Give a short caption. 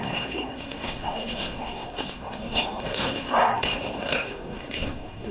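Metal spoons clinking and scraping against plates while eating, in a run of short, irregular clicks.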